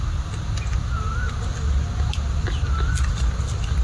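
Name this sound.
animal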